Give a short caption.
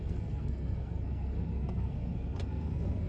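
Steady low rumble of a car driving, heard from inside the cabin, with road noise and a couple of small clicks.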